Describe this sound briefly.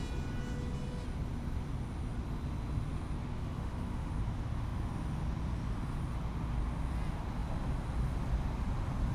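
Steady low rumble of distant traffic.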